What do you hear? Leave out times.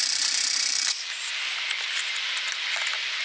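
Yamaha XJ900 Diversion's four-cylinder engine being cranked on the electric starter without firing.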